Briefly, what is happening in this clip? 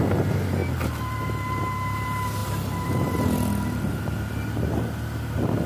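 Vehicle engine running steadily under way, with road and wind noise.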